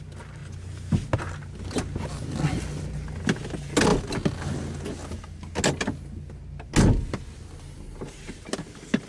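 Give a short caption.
Keys jangling.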